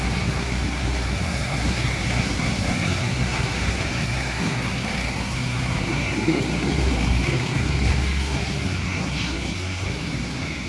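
A small engine running steadily, with a constant drone and a thin high whine, under the voices of a walking crowd.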